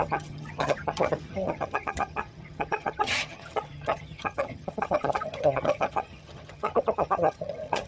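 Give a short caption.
O-Shamo chickens, a rooster and a hen, clucking in quick repeated runs of short calls.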